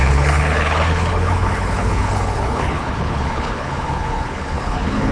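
Street traffic noise, with a motor vehicle passing close; its low engine rumble is strongest in the first two seconds, then eases into steady traffic noise.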